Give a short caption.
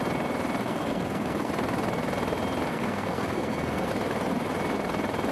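Loud, steady rotor and turbine noise of CH-53E Super Stallion three-engine heavy-lift helicopters running.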